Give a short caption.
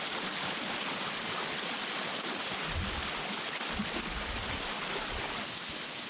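Shallow rocky stream running over stones.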